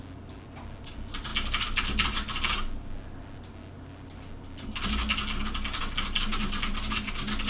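Typing on a computer keyboard: two runs of rapid key clicks, the first about a second in, lasting just over a second, the second starting about four and a half seconds in.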